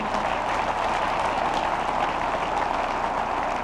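Audience applauding: a steady wash of clapping from a large crowd that tapers off slightly near the end.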